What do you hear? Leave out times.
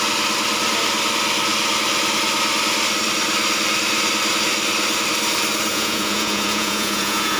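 Engine-driven band sawmill running steadily, its blade cutting through a heavy, hard acacia log.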